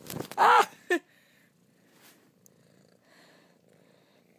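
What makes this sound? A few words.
cat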